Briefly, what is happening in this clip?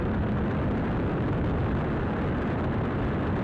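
Model airplane's propeller motor run up to high power right beside the onboard camera.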